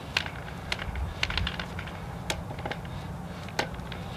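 Scattered light clicks and ticks, about eight at uneven intervals, as the hand pump's well head is screwed by hand onto the pump rod.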